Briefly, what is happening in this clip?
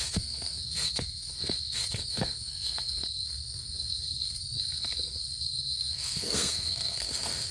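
Steady high-pitched insect chorus, a continuous shrill trill, with many scattered sharp clicks and crackles over it.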